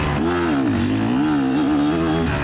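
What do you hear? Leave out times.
Fantic XE 300 two-stroke enduro motorcycle engine running hard off-road. Its revs rise and fall repeatedly with the throttle.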